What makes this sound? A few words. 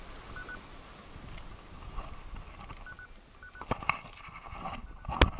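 phone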